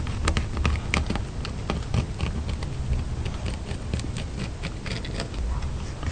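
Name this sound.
knife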